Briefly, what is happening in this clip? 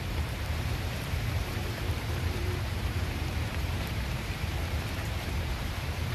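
Steady rain falling on garden leaves.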